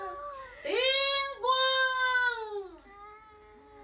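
Woman singing a cải lương (Vietnamese reformed opera) passage: two long held notes, the first starting about a second in, the second just after it, each bending down in pitch as it ends, then a soft trailing phrase near the end.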